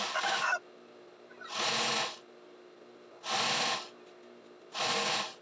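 Juki industrial sewing machine stitching in short spurts, four runs of about half a second each, roughly a second and a half apart, with a steady motor hum between them.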